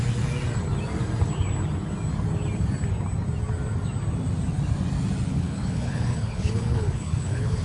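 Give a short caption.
Model airplane's motor and propeller buzzing as it flies around, its pitch rising and falling again and again with throttle and passes. A low rumble of wind on the microphone runs underneath.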